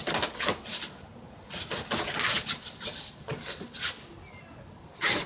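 Rustling and scuffling from a dog jumping on and off a raised fabric cot bed, its paws striking and scrabbling on the taut cot fabric and frame, in several short bursts, the loudest near the end.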